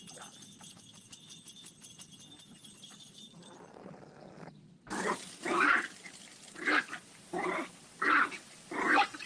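A dog barking over and over, about one bark a second, starting about four and a half seconds in. Before that there is a fainter high-pitched buzzy sound with fine ticking.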